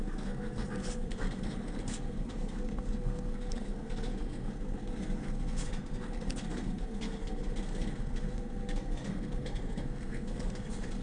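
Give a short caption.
Marker pen scratching on paper in short strokes as words are written, over a steady low background hum.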